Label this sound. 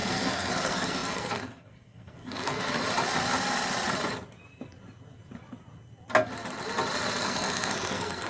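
sewing machine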